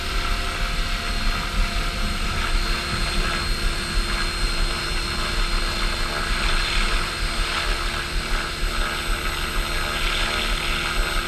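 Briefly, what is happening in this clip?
Unmanned model helicopter's rotor and motor running.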